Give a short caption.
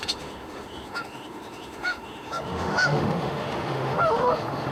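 Canada goose honking.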